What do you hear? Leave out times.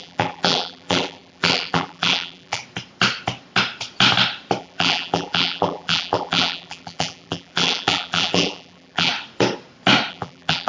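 Empty soda bottle struck repeatedly against a knee, played as a hand percussion instrument: sharp taps in a quick, uneven rhythm, with a couple of brief pauses.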